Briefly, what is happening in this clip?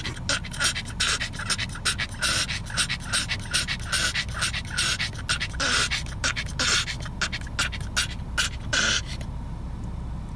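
A small black dog panting rapidly and rhythmically.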